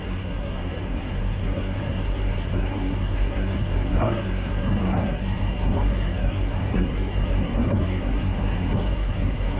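A caster wheel being fitted into the end of a metal TV-stand leg tube: light knocks and clicks of plastic and metal parts, about eight in the later part, over a steady low hum.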